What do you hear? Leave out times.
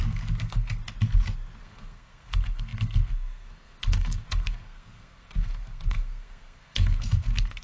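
Typing on a computer keyboard.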